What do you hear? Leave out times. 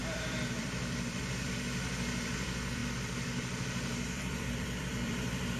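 Diesel engine of a 1991 Sampo-Rosenlew 130 combine harvester running steadily at idle, with a steady low hum.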